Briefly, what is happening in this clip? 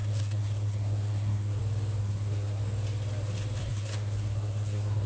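A steady low hum, with faint scattered rustles and pattering as six-week-old German Shorthaired Pointer puppies scuffle over loose straw.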